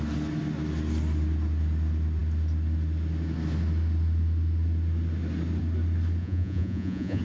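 General Electric GEnx-1B turbofan on a Boeing 787-9 running during engine start, heard inside the cabin as a steady low drone with a few higher steady tones, swelling slightly midway.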